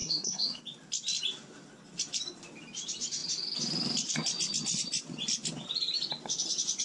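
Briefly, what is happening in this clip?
Several caged songbirds singing and twittering at once.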